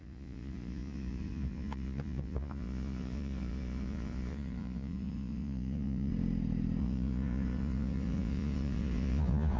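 Sport bike engine running under way at a steady note, with a few light clicks of clatter about two seconds in. Near the end the engine pitch swings up and down a few times.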